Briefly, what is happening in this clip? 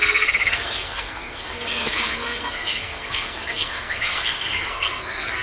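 A chorus of small songbirds chirping and singing, with many short high calls and trills overlapping, some louder bouts coming and going.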